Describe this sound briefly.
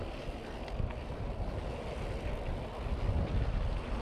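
Wind buffeting the microphone of a mountain biker's camera, over the rumble of bike tyres rolling down a dirt trail.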